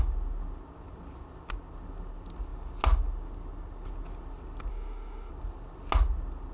Sound effects > Objects / House appliances
GAMEVideo-Blue Snowball Microphone, MCU Nintendo, DS, Console, Open, Close Nicholas Judy TDC
A Nintendo DS console opening and closing.
Blue-brand, foley, open